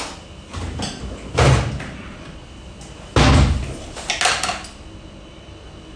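Kitchen cupboard doors being shut: two loud thumps about one and three seconds in, with lighter knocks and clatter around them.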